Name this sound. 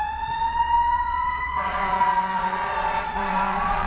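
fire engine siren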